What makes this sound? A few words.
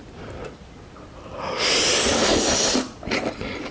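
slurping noodles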